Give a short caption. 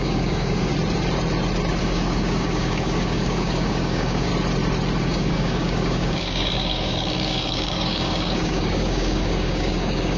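A tour boat's engine running steadily, heard from on board.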